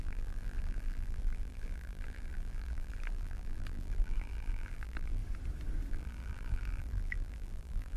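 Kayak paddling on calm water: the paddle blades dip and drip, with scattered small clicks and splashes over a steady low rumble.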